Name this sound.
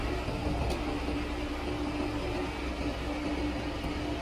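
hydraulic press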